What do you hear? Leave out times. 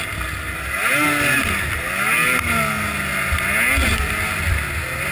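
Race snowmobile's two-stroke engine at full race pace, its pitch rising and falling again and again as the throttle is opened and closed through the course, with wind rushing over the helmet-camera microphone.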